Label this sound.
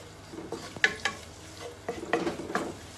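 frying garlic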